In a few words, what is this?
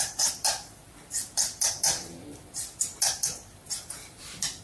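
pen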